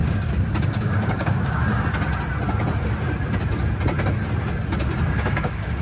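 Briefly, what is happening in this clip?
A 15-inch gauge miniature railway carriage running along the track.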